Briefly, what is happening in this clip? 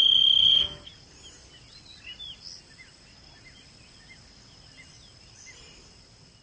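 Insects trilling.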